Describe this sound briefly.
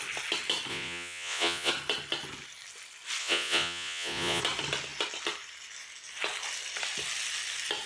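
Doupi sizzling in a hot wok with the gas just turned off, overlaid with clusters of sharp clicks and scrapes as metal utensils cut it into pieces against the wok's bottom and lift them out.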